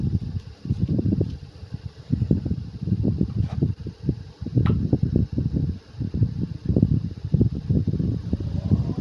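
Embroidered cloth being handled and moved about close to the microphone: irregular rustling and dull handling bumps, with a couple of light clicks about three and a half and four and a half seconds in.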